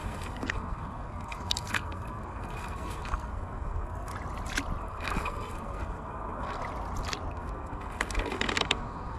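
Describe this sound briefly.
Paddling a kayak on calm water: paddle blades dipping and dripping, with scattered light clicks and knocks, over a steady low rumble.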